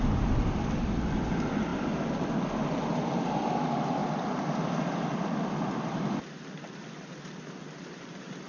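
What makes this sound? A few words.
thunder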